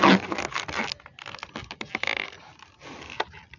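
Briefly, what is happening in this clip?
Latex balloons being handled and knotted by hand.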